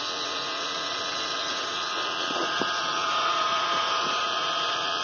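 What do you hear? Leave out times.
Battery-powered child's electric toothbrush running with a steady buzz while a capuchin monkey holds it and presses it against a carpeted perch.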